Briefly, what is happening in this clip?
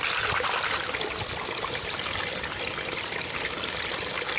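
Shallow brook running steadily over its bed in a narrow channel.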